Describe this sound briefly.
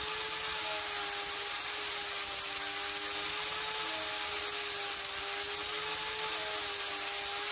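Angle grinder running with its disc grinding the steel blade of a dagger made from an old file: a steady motor whine over the hiss of grinding, its pitch wavering slightly as the disc is worked along the metal.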